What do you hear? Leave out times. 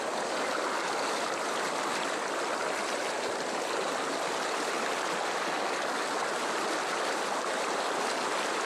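Fast river current rushing through rapids: a steady, unbroken hiss of whitewater.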